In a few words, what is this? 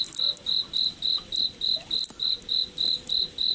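cricket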